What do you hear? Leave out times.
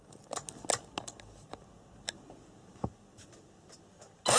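Hand work on an RC buggy's wheel: small clicks and scrapes of plastic and metal as the wheel nut is unscrewed, the wheel is changed and a nut driver works the nut back onto the axle.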